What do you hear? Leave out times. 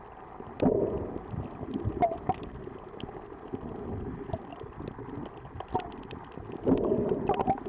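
Underwater sound picked up by a camera held below the surface: a steady muffled wash of water with frequent sharp clicks and crackles, and four louder gurgling surges of water or bubbles spread through.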